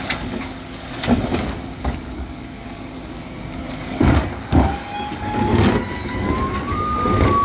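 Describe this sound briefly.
Refuse collection lorry's diesel engine running while its rear bin lift tips wheelie bins.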